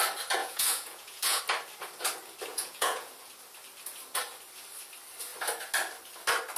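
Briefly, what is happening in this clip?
Screwdriver prying the retaining clips off a car headlamp's lens: a string of sharp clicks and knocks of metal on hard plastic, with about five louder snaps spread through the stretch.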